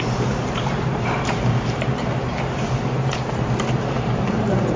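A person chewing food close to a clip-on microphone, with scattered light clicks of metal chopsticks against plates, over a steady low hum.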